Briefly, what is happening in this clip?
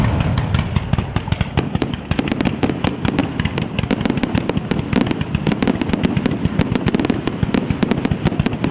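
Daytime sanseverese-style fireworks battery firing: a dense, rapid, continuous run of aerial bangs and crackling bursts.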